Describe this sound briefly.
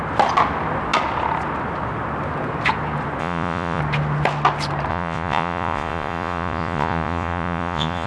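Frontón rally.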